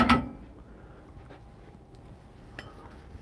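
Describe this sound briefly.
Espresso tools being handled on a tamping station: a sharp metal knock.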